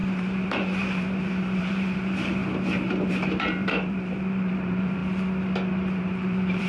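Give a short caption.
A metal ladle scraping and knocking against a steel wok as noodles and vegetables are stir-fried.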